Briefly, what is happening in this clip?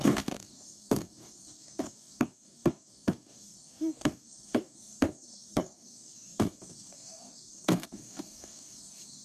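A hammer beating on a cardboard box.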